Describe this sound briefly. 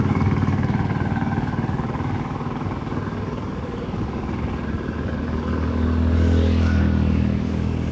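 Two motor vehicles pass close by.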